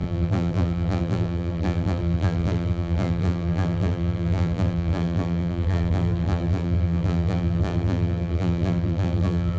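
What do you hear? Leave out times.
Empty iron-ore wagons of a long freight train rolling past, their wheels making a rapid, steady clatter with some ringing tones.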